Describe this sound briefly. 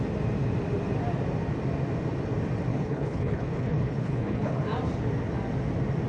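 Washington Metro railcar running on the rails, heard from inside the car: a steady low rumble of wheels and car body.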